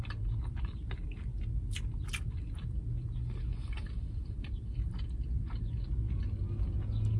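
A person chewing a bite of a breaded chicken sandwich, with many small wet mouth clicks and smacks, over a steady low hum.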